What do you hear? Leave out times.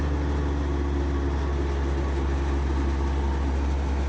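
Wheat threshing machine running steadily under power, a constant deep engine-like drone with a steady hum and several held tones.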